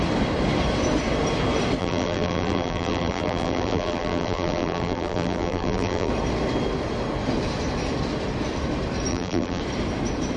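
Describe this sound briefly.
Several Clyde-built diesel locomotives coupled together moving slowly through a station, their engines running steadily and their wheels rolling on the rails.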